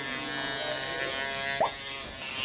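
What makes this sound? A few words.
hair clipper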